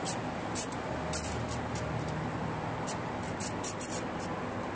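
Small hacksaw cutting a scrap section of fishing rod: about a dozen brief, high rasping strokes, unevenly spaced, with a pause near the middle, over a low steady hum.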